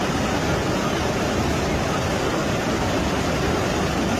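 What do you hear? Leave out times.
Muddy flash-flood water rushing steadily, a continuous loud noise of a fast torrent carrying debris.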